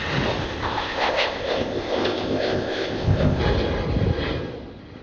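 Jet engines of a twin-engine airliner at takeoff thrust as it climbs away, a loud, dense rumble and hiss that drops away near the end.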